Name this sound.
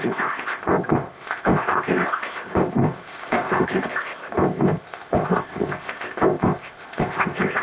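bilge pump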